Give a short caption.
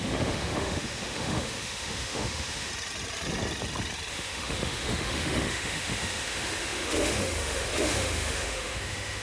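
KTM 1290 Super Adventure S's V-twin engine.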